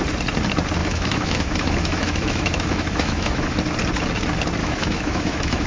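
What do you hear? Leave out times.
Steady rain on a window pane, with many separate drops ticking against the glass over a constant low rumble.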